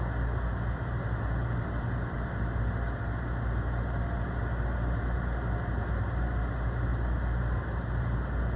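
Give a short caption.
Commuter train running, heard from inside the passenger car: a steady low rumble of wheels on track.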